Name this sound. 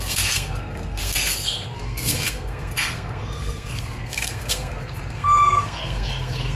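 knife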